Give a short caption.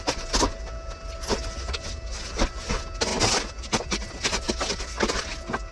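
A long cardboard shipping box being cut open with a small knife and handled: irregular scrapes, clicks and taps of the blade on tape and cardboard and of hands on the box.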